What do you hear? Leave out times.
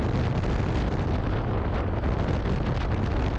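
Steady wind rush buffeting the microphone of a scooter riding at highway speed, about 70 km/h, with a low rumble underneath.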